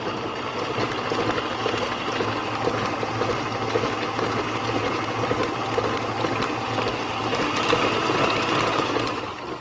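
Breville stand mixer running steadily, its beater churning a thick batter of shredded apple, butter, sugar, egg and flour; the motor cuts off near the end.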